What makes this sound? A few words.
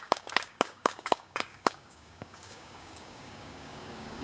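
applause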